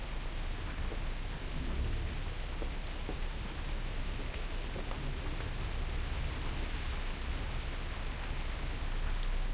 Rain-OC818
Recording of a light rain in a garden, with Nagra EMP preamp, Nagra VI recorder and Austrian Audio OC818 microphones in ORTF